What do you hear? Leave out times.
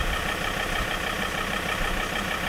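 A vehicle engine idling steadily.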